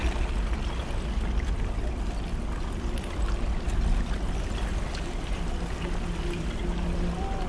공지천 얼음 끝에서 floating ice edge ２１年１２月３１日
공지천 얼음 끝에서_floating ice edge_２１年１２月３１日